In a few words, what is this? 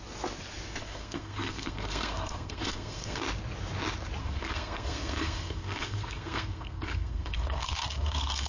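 foil wrapper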